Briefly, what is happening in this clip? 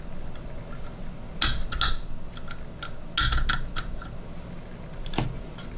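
Irregular sharp clicks and knocks, some in quick pairs, from handling a KME knife sharpener's clamp while the knife is loosened and repositioned further up the blade.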